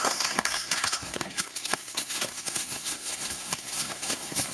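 A group of people running, their many quick footsteps beating on a dirt path, loudest in the first second or so.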